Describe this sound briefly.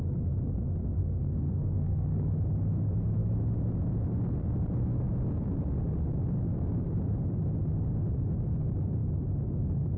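Yamaha MT-07's parallel-twin engine running steadily while riding, a loud low engine note held at fairly even revs.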